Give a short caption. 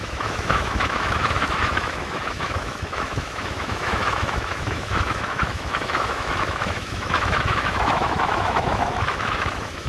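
Motorcycle on the move: a steady run of engine and road noise, with wind buffeting the microphone as a fluctuating low rumble.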